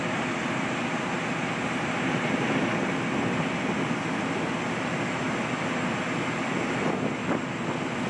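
Steady, loud noise of a boat under way: engine drone mixed with the rush of water churned up in its wake.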